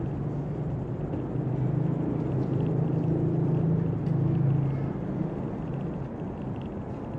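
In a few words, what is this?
machine hum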